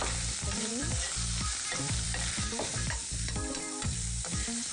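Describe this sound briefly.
Chopped shrimp sizzling steadily in very hot oil in a frying pan, with a spoon stirring and scraping them around the pan. A low rhythmic pulse runs underneath.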